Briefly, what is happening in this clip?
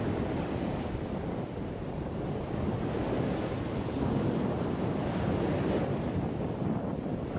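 Wind buffeting the microphone over the steady rush of sea waves, with no pitched sound.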